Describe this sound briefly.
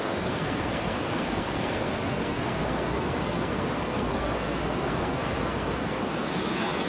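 Artificial surf wave breaking in a wave pool: a steady rush of churning white water.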